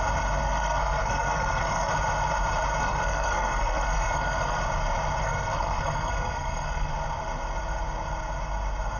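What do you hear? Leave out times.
BMW E46 330Ci's 3.0-litre straight-six under full-throttle acceleration, heard from inside the cabin. The engine note rises in pitch as it pulls through the gears, over loud road and wind noise.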